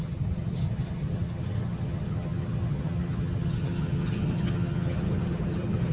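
Steady outdoor ambience: a continuous high-pitched insect chorus over a low, even hum.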